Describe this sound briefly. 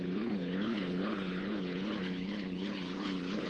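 Unlimited hydroplane engines running at racing speed.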